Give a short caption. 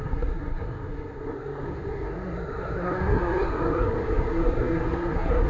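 Kawasaki Ninja motorcycle engine through a Norton muffler, heard from the saddle with wind on the microphone.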